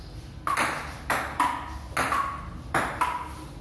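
Table tennis serve and rally: the celluloid ball clicking off the paddles and the wooden table top, about seven sharp pocks with a short ring, the first just under a second in.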